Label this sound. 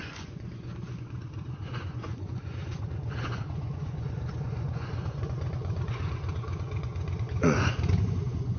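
motorcycle engine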